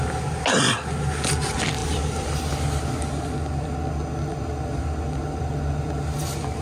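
A single short, loud cough about half a second in, over the steady low hum of a running combi boiler.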